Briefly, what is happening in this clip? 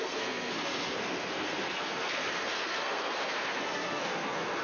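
Freight cars, covered hoppers and tank cars, rolling past close by: a steady rumble of steel wheels on rail with a rhythmic clickety-clack over the rail joints.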